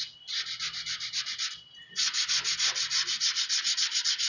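Hand sanding of cured automotive clearcoat with P320 dry sandpaper on a cut-down plastic Bondo spreader: quick, even back-and-forth strokes, several a second, that pause briefly twice. The sanding is knocking down a run in the clearcoat.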